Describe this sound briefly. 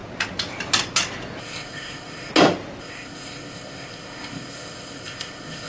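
Hard little knocks and clicks of a lamp being handled while it is dusted.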